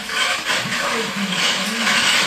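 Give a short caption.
Steel shovels scraping and digging through hot coals, ash and heated iron plates in a hangi fire pit, in repeated rough, gritty bursts.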